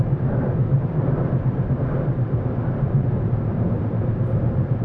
Tram ride Recorded with an Olympus LS 12 Recorder using the built-in microphones. Recorder hand held.
Bern/Berne, Schweiz/Suisse/Svizzera/Svizra, 3 September, 08:30